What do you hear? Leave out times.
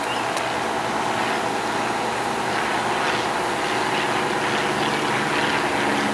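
Fire engine's diesel engine running steadily, slowly getting a little louder.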